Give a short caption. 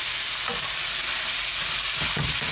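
Ground sausage and chopped bacon sizzling in a nonstick skillet.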